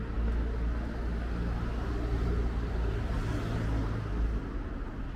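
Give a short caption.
A motor vehicle driving past on a city street.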